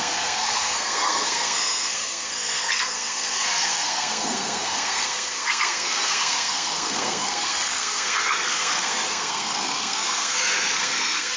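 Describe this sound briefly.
Greenworks Pro 3000 psi electric pressure washer spraying a high-pressure jet of water onto a surface: a steady hiss of spray over the machine's running motor, with a few brief louder blips.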